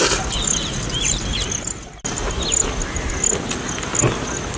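Outdoor field ambience: insects trilling steadily, scattered short falling bird chirps, and two sharp knocks, one near the start and a louder one about four seconds in, with a brief gap in the sound about two seconds in.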